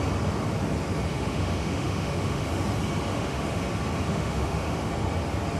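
Steady airport ambience dominated by the even rumble of jet aircraft engines, with no single event standing out.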